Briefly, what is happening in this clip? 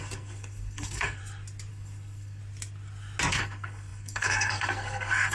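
Nylon mesh netting rustling and rubbing as it is worked over a plastic breeder-box frame, with scattered light clicks and taps of the plastic frame against the tabletop, over a steady low hum.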